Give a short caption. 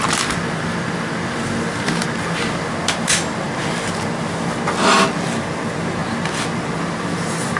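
Steady low hum of room tone with a handful of small clicks and knocks scattered through it.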